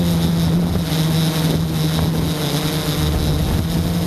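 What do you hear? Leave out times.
Blade 350 QX quadcopter's electric motors and propellers whining in flight, picked up by the camera on board; the pitch keeps rising and dipping as the throttle changes.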